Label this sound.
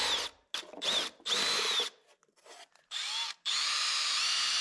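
power drill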